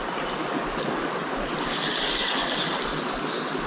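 Steady rush of a shallow creek, with small birds chirping and trilling from about halfway through.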